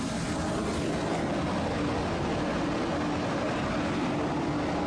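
Steady airport-apron machinery noise: a loud, even rush with a steady low hum, typical of aircraft and ground equipment running at the stand, starting abruptly.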